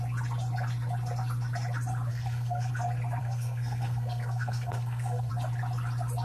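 Aquarium water bubbling and trickling at the surface, with small drips and splashes over a steady low motor hum. One sharp click about five seconds in.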